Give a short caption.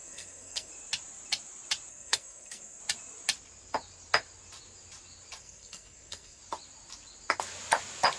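Stone pestle pounding in a stone mortar, crushing ingredients into a paste.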